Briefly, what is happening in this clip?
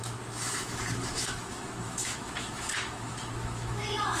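A sheet of paper being handled and folded on a table: soft rustling with a scattering of short, crisp paper crackles and taps, over a steady low hum.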